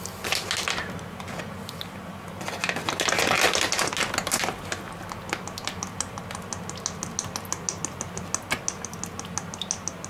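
A plastic bag crinkles as it is handled. Then liquid pours from a bottle through its pour spout into the bag, glugging as a run of quick little clicks, several a second.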